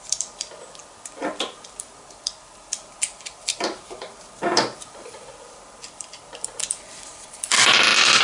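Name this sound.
plastic construction toy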